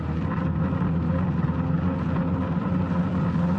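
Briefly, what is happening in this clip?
F-2500 racing hydroplane's engine running flat out at steady high revs, heard from a camera mounted on the boat's deck, with hiss from wind and spray over it.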